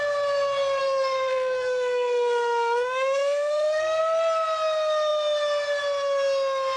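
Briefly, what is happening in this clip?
Federal Signal 2001-SRNB rotating warning siren sounding a wavering attack signal.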